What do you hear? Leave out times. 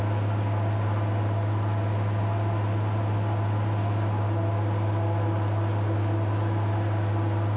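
International 1256 tractor's diesel engine pulling under load, with the New Holland 790 forage harvester running behind it while chopping corn: a loud, steady drone.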